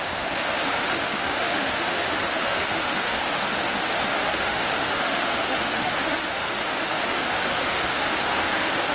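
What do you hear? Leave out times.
Fast-moving floodwater rushing across a road, a steady, even noise of flowing water.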